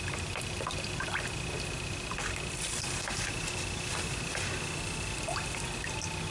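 Silicone spatula stirring soap oils in a plastic mixing bowl: faint scattered clicks and light liquid swishes, over a faint steady high whine.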